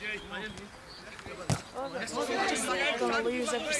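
Voices talking and calling on and around a football pitch, with one sharp thud of a football being kicked a little under two seconds in.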